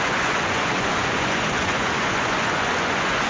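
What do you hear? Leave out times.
Floatplane in motion: engine and propeller noise mixed with wind rushing over the microphone, an even noise that holds steady without changing.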